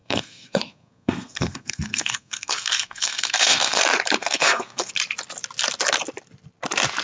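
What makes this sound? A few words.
card pack wrapper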